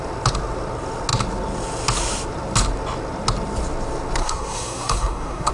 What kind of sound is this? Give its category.
Sound effects > Objects / House appliances